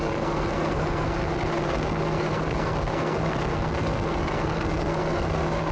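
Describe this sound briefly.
Motor vehicle cruising at highway speed: a steady engine tone that holds one pitch, mixed with wind and road noise.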